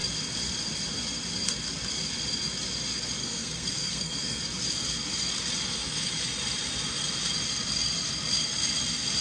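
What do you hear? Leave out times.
Sonofresco fluid bed coffee roaster's hot-air blower running steadily with a high whine as it churns the beans in the roasting chamber.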